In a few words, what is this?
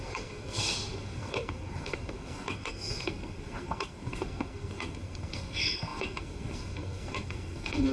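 footsteps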